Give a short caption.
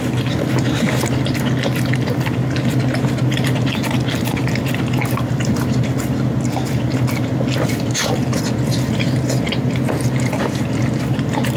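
A dog eating from a bowl, licking and chewing with many small irregular clicks and smacks.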